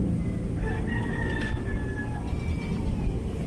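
A single drawn-out bird call, beginning about half a second in and lasting about a second, sloping slightly down in pitch, over steady low outdoor background noise.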